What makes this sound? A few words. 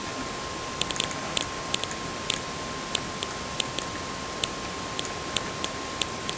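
computer mouse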